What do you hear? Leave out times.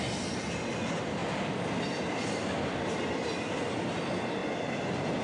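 Double-stack intermodal container well cars rolling past at speed: a loud, steady rumble of steel wheels on rail with scattered clicking over the rail joints.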